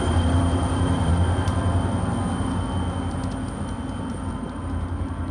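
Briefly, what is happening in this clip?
CTrail GP40-3H diesel locomotive and its train pulling away.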